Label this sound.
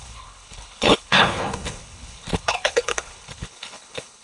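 pouring water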